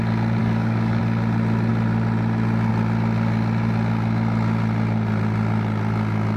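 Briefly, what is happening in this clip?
Fiat 500 Special tractor's diesel engine running at a steady, unchanging speed while driving, heard from the driver's seat right beside the upright exhaust pipe.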